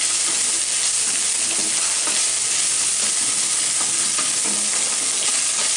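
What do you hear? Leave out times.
Diced coconut sizzling steadily in hot mustard oil in a kadai, stirred with a wooden spatula that scrapes and taps faintly against the pan.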